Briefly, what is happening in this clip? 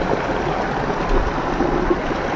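Shallow rocky stream running steadily, water rushing and trickling over stones and small cascades close by.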